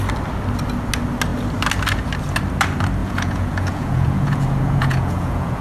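Light plastic clicks and taps, a dozen or so scattered over about five seconds, as a 1985 Kenner M.A.S.K. Jackhammer toy truck is handled: the figure fitted into the driver's seat, the door snapped shut, and the toy set down on a tile floor. A low steady hum runs underneath.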